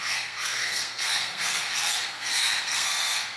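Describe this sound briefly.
Brushed electric motor and drivetrain of a Losi Mini-T 2.0 1/18-scale RC stadium truck whining as it drives around, swelling and fading with the throttle. The motor has just been broken in.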